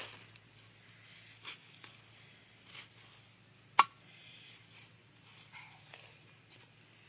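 Machete chopping leafy greens on a wooden block: a few separate chops with pauses between, the sharpest and loudest about four seconds in.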